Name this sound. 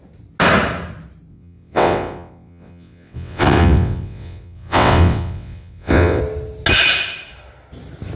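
axe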